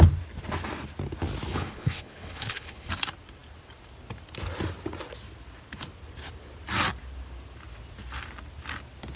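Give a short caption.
Rustling and scraping of cloth rubbing against a phone's microphone.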